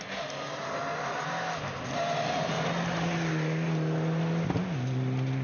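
Rally car engine running hard on a gravel forest stage, over the hiss of tyres on loose gravel. The engine note drops suddenly about four and a half seconds in.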